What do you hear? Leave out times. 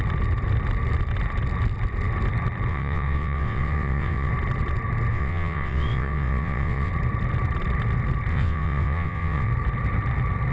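Wind buffeting the microphone of a bicycle-mounted action camera while riding: a loud, steady low rumble, with a faint steady whine above it.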